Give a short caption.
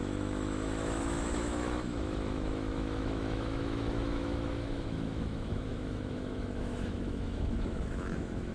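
Kawasaki KLX 250's single-cylinder four-stroke engine under way.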